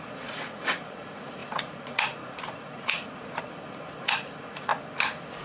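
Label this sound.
lathe tailstock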